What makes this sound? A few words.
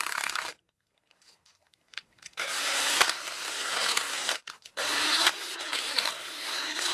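cordless drill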